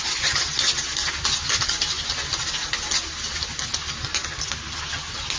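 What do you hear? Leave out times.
Slices of beef loaf sizzling and crackling in hot oil in a frying pan, stirred with a wooden spatula that knocks and scrapes against the pan.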